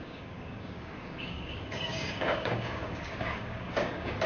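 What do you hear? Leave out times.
Wooden rolling pin rolling roti dough on a round steel board, giving a low rumble, with about seven sharp knocks and clicks of kitchen utensils.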